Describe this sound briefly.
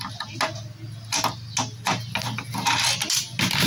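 Screwdriver turning out the small screws on an amplifier's steel rear panel.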